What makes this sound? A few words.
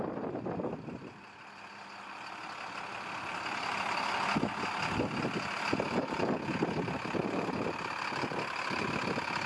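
bus engine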